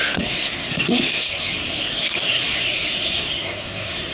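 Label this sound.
knife whittling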